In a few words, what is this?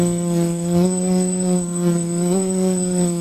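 quadcopter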